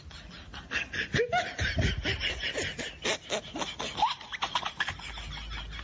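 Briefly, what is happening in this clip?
A man laughing in quick, breathy bursts, with low wind rumble on the microphone.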